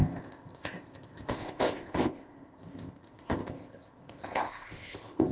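Scissors cutting into a cardboard shipping box: sharp snips with cardboard scraping and knocking, coming at irregular intervals.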